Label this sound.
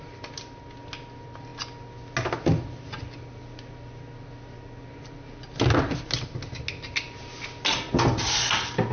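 power screwdriver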